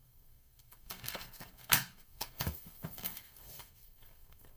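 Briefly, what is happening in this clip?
Plastic DVD case and disc being handled: a run of clicks and rustling.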